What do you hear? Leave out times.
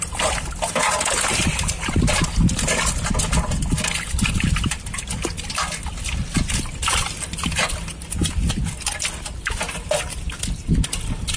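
Splashing and wet clicks and slaps as live prawns are sorted out of a drawn net in shallow water.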